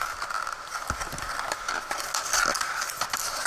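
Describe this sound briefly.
Cardboard box being opened by hand: flaps rubbing and scraping, with scattered sharp clicks and taps.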